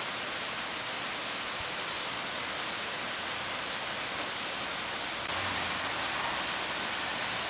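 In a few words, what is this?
rain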